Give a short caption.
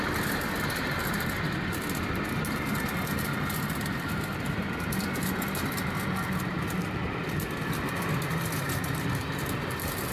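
Railtour hauled by Class 37 and Class 47 diesel locomotives approaching and passing close by.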